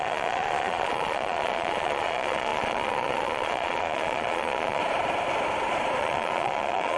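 A Lynxx 40-volt 14-inch battery-powered electric chainsaw cutting through a fallen tree limb. Its motor and chain whine steadily, the pitch wavering up and down as the cut loads the chain.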